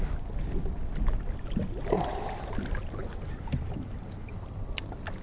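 Water lapping against a plastic kayak hull, with a low wind rumble on the microphone and scattered small clicks and knocks from gear in the boat.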